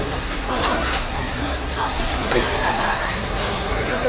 平鎮黃昏市場, Pingzhen Dist. - Traditional market
Traditional market, Traffic sound
Pingzhen District, Taoyuan City, Taiwan, 4 August 2017, 16:31